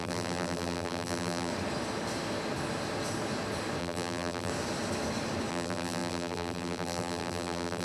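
Scania R500 semi truck's V8 diesel engine running steadily as the loaded truck rolls slowly, heard from inside the cab along with tyre and cab noise.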